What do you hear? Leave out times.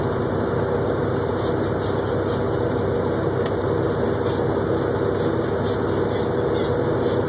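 Diesel engine of a tractor-trailer running steadily at highway speed, mixed with road and tyre noise, heard inside the truck's cab.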